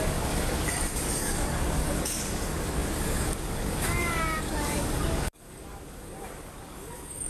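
Loud, steady din of coach engines running at a bus terminal, with faint voices over it. About five seconds in it cuts off abruptly to a much quieter stretch of engine noise.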